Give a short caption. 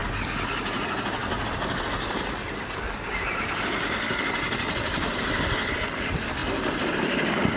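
Tamiya Juggernaut 2 RC monster truck driving on loose gravel: its stock electric motors and geartrain run while the big tyres crunch over the stones.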